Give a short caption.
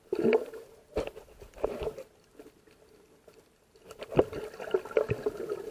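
Muffled underwater sound through a submerged camera housing: scattered knocks and clicks with bubbling from a freediver's exhaled air.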